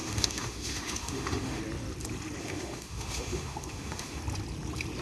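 Wading and groping in shallow muddy water: scattered small splashes and squelches, with faint voices in the background.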